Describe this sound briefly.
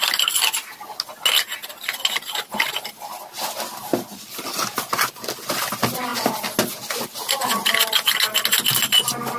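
Manual ratchet pipe-threading die stock being worked on a galvanised iron pipe: faint, irregular ratchet clicks and the scrape of the die chasing the thread.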